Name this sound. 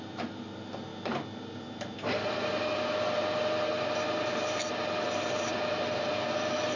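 lathe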